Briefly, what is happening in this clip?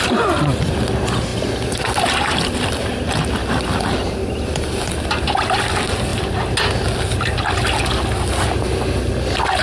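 Water splashing and sloshing as an inflatable rubber boat is rinsed out with water from a metal bucket: quiet, intermittent small splashes, trickles and handling knocks.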